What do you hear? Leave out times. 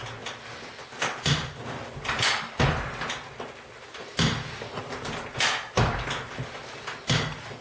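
Kneeless carpet stretcher being stroked along a wall, its head setting into the carpet and the lever driving it forward.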